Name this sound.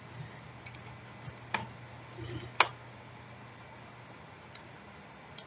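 computer keyboard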